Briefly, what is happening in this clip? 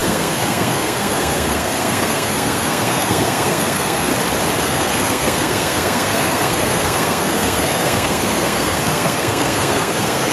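Rushing water of a shallow, rocky stream.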